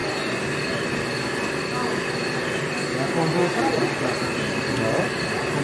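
A steady mechanical hum with several high, whining tones held throughout. A murmur of voices grows louder in the second half.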